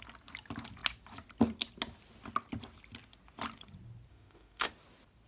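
Glossy jiggly slime squeezed and pressed by hand, giving off irregular sharp, wet clicks and pops that sound just like water.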